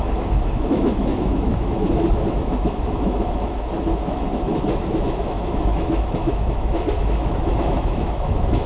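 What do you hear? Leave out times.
Indian Railways ICF passenger coach running at speed: a steady loud rumble of wheels on the track, with clickety-clack and sharper clacks now and then as the wheels cross rail joints, heard from the open doorway.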